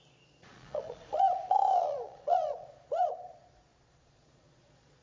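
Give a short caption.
Spotted dove cooing: two phrases of about five arched coos each, the third coo in each phrase held longest.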